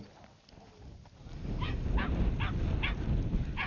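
Dog barking: about five short barks in the second half, over a steady low rumble.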